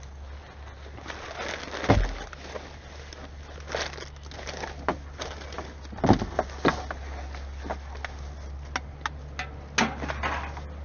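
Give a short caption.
Empty glass bottles and aluminium cans clinking and clattering in irregular knocks as they are handled and dropped among a pile of recycling, with plastic bags rustling in between.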